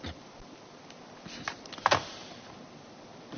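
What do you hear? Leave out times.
A few light clicks and knocks over a faint steady hiss.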